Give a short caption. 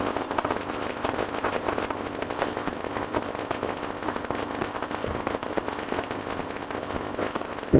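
Pouring rain falling steadily, a dense patter of drops on a wet wooden deck.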